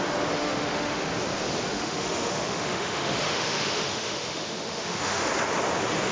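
Sea waves breaking and washing up the shore: a steady rush of surf, with waves crashing closer in about three and a half seconds in and again, louder, about five seconds in.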